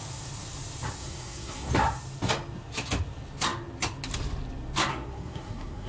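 Low steady hum of the Y1 railcar's Volvo engine idling at a standstill. From about one and a half seconds in there is a series of sharp clicks and clunks, about eight of them over three seconds, with the first the loudest.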